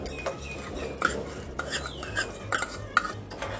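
Metal spoon stirring a watery grain mixture in a metal pot, clinking and scraping against the pot's sides in irregular taps, with one short squeak about halfway through.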